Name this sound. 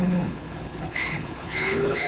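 crow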